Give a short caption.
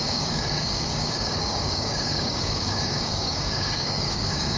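Night forest ambience.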